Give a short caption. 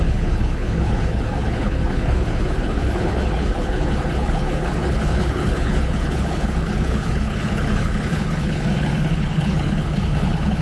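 A large engine idling close by.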